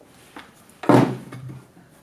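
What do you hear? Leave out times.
Hardware being handled on a tabletop.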